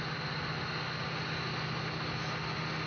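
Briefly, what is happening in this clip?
MARC commuter train approaching on the railroad, a low rumble growing steadily louder.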